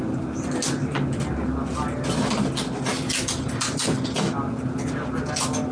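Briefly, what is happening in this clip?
Scattered clicks and crinkles of boxed toys and packing tape being handled as two toy sets are taped together in a plastic tub.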